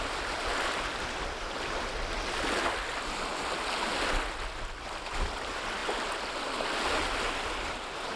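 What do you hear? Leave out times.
Small wind-driven waves breaking and washing up onto a pebble shore, the surf swelling and falling with each wave. Under it runs a steady low rumble of wind on the microphone.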